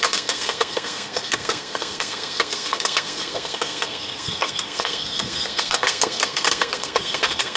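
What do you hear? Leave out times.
Small birds chirping.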